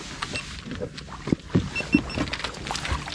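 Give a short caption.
Irregular knocks and clatter of gear and movement aboard a small fishing boat.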